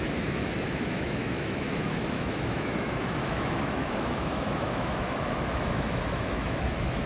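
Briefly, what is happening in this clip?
Ocean surf breaking and washing on a sand beach, mixed with wind buffeting the microphone: a steady, even rush with no distinct events.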